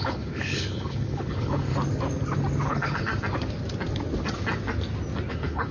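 Short, scattered animal calls and clicks over a low steady hum.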